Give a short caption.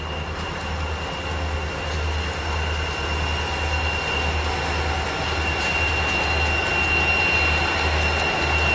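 Freight train rolling past close by at low throttle as it drifts downgrade, autorack cars' wheels clicking over the rail joints with some squeal.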